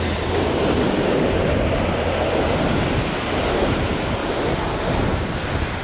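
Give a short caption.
Sea surf washing and churning against a rock ledge, with wind buffeting the microphone in a steady low rumble.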